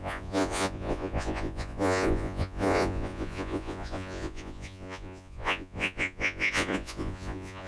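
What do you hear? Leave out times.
Close-miked eating: noodles in chili sauce being slurped up through the lips, with wet chewing and smacking in between.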